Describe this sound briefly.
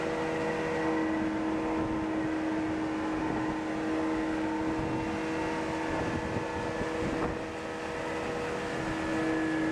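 Guzzler vacuum unit on a vacuum truck running steadily under suction, a loud machine drone with a steady whine.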